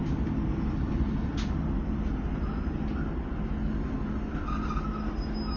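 Class 150 Sprinter diesel multiple unit running along the line, heard from inside the passenger saloon: a steady underfloor engine hum and wheel rumble, with a sharp click about one and a half seconds in and faint high squeals around four and a half seconds in.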